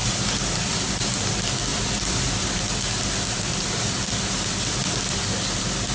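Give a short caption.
Chopped onion and garlic frying in a little oil in a nonstick pan, with a steady gentle sizzle and scattered small pops and clicks as a spatula stirs them.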